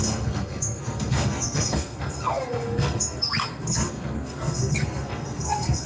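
Pet otters giving short high-pitched chirps and squeaks, one call sliding down in pitch near the middle, with sharp clicks and rattles from the wire pen as they climb it.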